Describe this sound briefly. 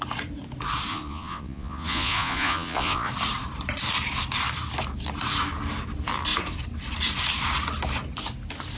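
Pages of a K-pop album photobook being turned and handled: irregular paper rustling and scraping, many short page movements one after another.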